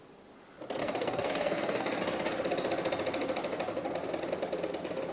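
Game-show prize wheel spinning, its pointer flapper clicking rapidly against the ring of metal pegs, starting about a second in.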